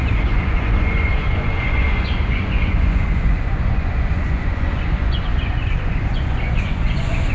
中琉紀念公園, Hualien City - in the Park
Traffic Sound, Birdsong, Aircraft flying through
Please turn up the volume
Binaural recordings, Zoom H4n+ Soundman OKM II
Hualien County, Taiwan, 24 February 2014